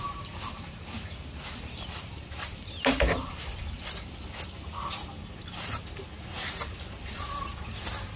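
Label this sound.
chicken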